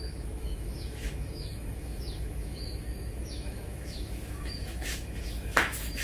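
A songbird repeating short, high chirps, each falling in pitch, about two a second, over a low steady hum. A single sharp knock about five and a half seconds in is the loudest sound.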